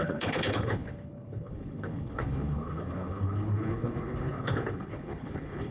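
Electric tram moving off: a short clatter of knocks at the start, then the running rumble of the tram with a faint rising motor whine as it picks up speed, and single wheel clicks over the track.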